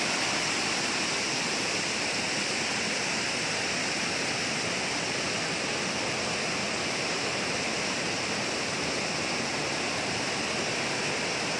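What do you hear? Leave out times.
A mountain waterfall cascading over rocks: a steady, loud rush of white water that holds level throughout.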